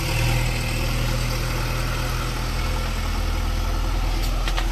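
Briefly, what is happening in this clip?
Heavy diesel machine's engine running continuously, its pitch and load shifting up and down.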